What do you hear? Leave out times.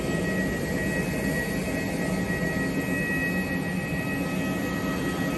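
Jet airliner noise: a steady rumbling hum with a thin, constant high-pitched whine over it.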